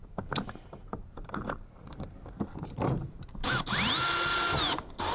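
Cordless drill-driver driving a screw into the plastic door trim at the inside door handle: a motor whine rises in pitch and holds for about a second, stops, then runs again briefly at a lower pitch as the screw is run in tight. Before that, light clicks of the tool and trim being handled.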